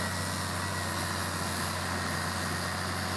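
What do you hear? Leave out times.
Case IH tractor engines running steadily under load while pulling reversible ploughs through stubble: a constant low drone with a thin, slightly wavering high whine.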